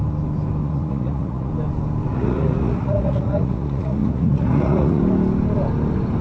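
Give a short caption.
Steady low hum of a ferry's machinery in its enclosed vehicle deck.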